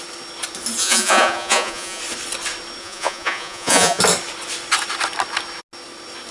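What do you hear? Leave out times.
Clinks and knocks of a metal spatula and a bread loaf being handled and set down on a granite countertop.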